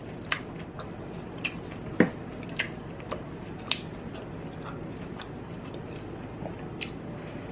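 Close-mic eating sounds of pork belly adobo: a string of sharp clicks and smacks from biting and chewing, thick in the first half, then sparse and fainter.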